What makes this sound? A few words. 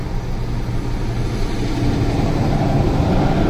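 car engine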